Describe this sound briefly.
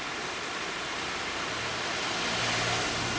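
Heavy cloudburst rain pouring down in a steady hiss.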